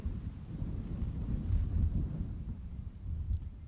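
Wind buffeting an outdoor microphone: an uneven low rumble that swells and falls back in gusts.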